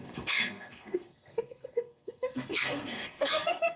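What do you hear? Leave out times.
Small dogs, a Japanese Spitz and a Pomeranian puppy, barking as they play.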